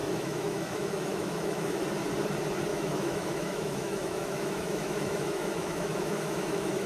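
Honeybee colony humming steadily at the hive entrance: an even drone of many bees.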